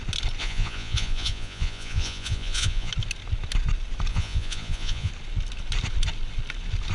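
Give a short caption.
2013 Giant Reign 2 mountain bike ridden over a gravel and dirt singletrack: a steady rush of tyre noise and low rumble, with frequent sharp clicks and rattles from the bike over bumps.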